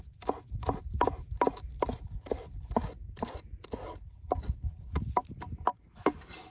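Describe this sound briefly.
Chef's knife chopping vegetables on a wooden cutting board.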